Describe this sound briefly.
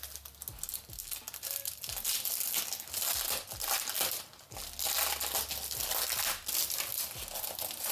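Plastic packaging crinkling and rustling in irregular bursts as it is handled and unwrapped.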